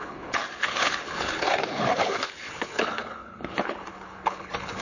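Skateboard knocking on concrete: about six sharp clacks and slaps as the board hits the ground and ledges during tricks and falls.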